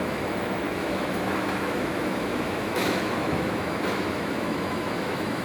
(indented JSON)
{
  "title": "Taipei, Taiwan - In the MRT platforms",
  "date": "2012-10-31 21:24:00",
  "latitude": "25.12",
  "longitude": "121.51",
  "altitude": "13",
  "timezone": "Asia/Taipei"
}